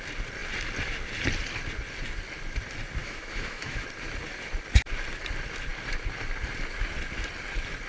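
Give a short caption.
Fatbike riding along a packed snow trail.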